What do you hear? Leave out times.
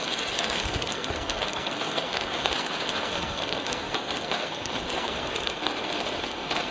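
A World Class Fireworks 'Kicks' small fountain burning: a steady hiss of spraying sparks with a dense patter of tiny crackles.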